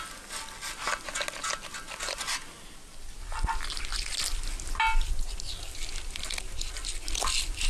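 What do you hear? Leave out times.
Western diamondback rattlesnake skin being peeled off the body by hand, with irregular tearing and crackling.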